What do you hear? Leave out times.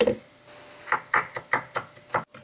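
Knife chopping and mincing garlic on a cutting board. It starts with a few separate chops.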